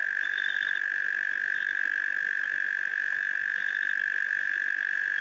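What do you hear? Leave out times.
Steady high-pitched night chorus of frogs and insects at a waterhole.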